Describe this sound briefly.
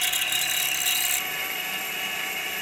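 Mini lathe motor running steadily while a twist drill in the tailstock chuck bores into the spinning workpiece, with high squeals from the cutting drill.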